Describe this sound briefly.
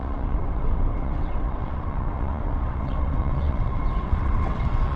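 MBTA Red Line subway train approaching the station.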